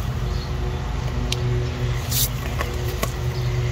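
A steady low machinery hum in the background, with a few faint soft scuffs of hands setting a dahlia tuber into loose soil.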